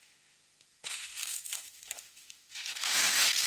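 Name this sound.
dry leaves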